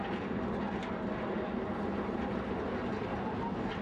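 A train running along the line: a steady, even rumble and rattle of the moving train with a constant low hum.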